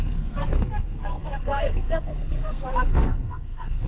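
Women laughing and exclaiming in short, rising-and-falling bursts over a steady low rumble.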